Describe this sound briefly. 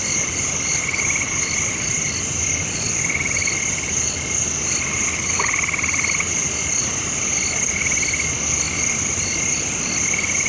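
Night chorus of frogs and insects.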